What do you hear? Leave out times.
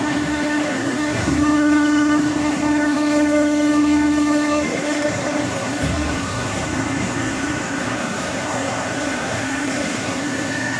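Hydraulic power unit of a 300-ton Cincinnati 300H press brake, its 40 HP electric motor and pump running at idle: a steady pitched whine with higher overtones.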